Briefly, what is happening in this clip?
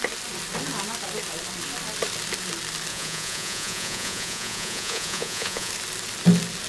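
Shredded cabbage sizzling in a hot wok as it is stir-fried.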